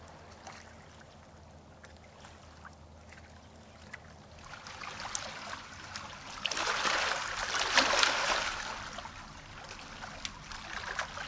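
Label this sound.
water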